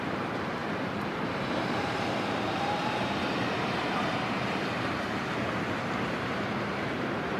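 Steady, even rushing outdoor noise with no distinct events or horn blasts.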